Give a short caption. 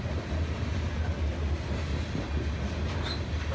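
CSX freight train's tank cars and covered hoppers rolling past close by: a steady rumble of steel wheels on rail with clickety-clack over the rail joints.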